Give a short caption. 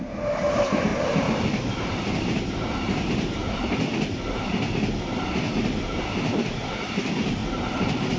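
Intermodal freight train hauled by an electric locomotive passing close by at speed, its container wagons' wheels clacking in a regular rhythm over the rail.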